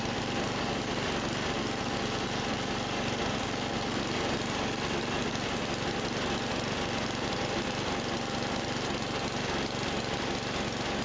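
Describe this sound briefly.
Craftsman LT11/36 lawn tractor's 11 hp engine running steadily as the tractor drives along, heard from on board the machine. The owner says the engine still needs a little tuning up.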